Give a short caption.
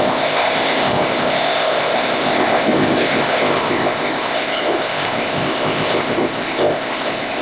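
Electric hand mixer running steadily, its beaters churning butter and granulated sugar in a stainless steel bowl as they are creamed together.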